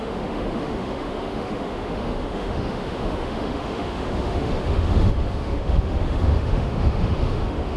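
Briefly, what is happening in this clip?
Wind noise on the microphone over a steady wash.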